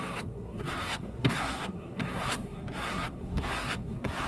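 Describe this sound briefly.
Plastic Bondo spreader scraped across paper, spreading wet acrylic paint.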